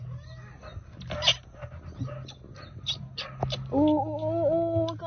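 A baby monkey crying: a long, steady wail starts about three and a half seconds in, after scattered clicks and a short noisy burst.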